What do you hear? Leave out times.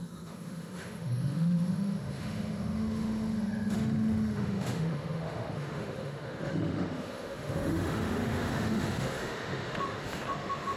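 Kone EcoDisc gearless lift travelling down one floor.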